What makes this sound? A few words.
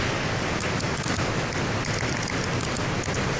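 keyboard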